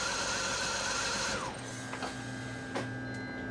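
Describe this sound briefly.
BMW 325xi's 2.5-litre straight-six idling with a wavering high whine over it.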